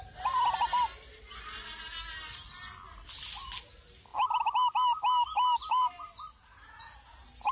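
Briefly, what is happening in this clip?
Zebra dove (perkutut) cooing.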